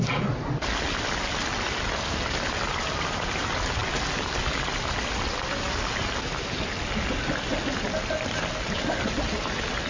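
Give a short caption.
A knife slicing through red onion on a wooden board, a few sharp strokes.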